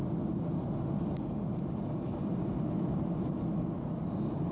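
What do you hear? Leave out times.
Steady cabin noise of a Boeing 737 in descent, heard from inside the cabin over the wing: an even, dense low rush of engine and airflow, with the speed brakes raised on the wing.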